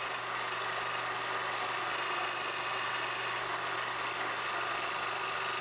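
Steady hiss with a low, even hum beneath it and no other events: the running noise of an old film projector and its worn soundtrack.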